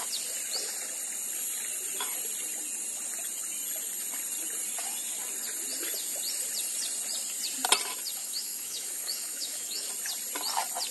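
Riverside forest ambience: a steady high insect drone with a short chirp repeating over and over, over the rush of river water, and a single sharp click about seven and a half seconds in.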